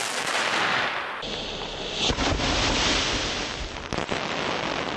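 Lone Star Knisterteufel fire pot spraying a tall fountain of crackling sparks: a steady loud hiss, with sharp cracks about two seconds in and again about four seconds in.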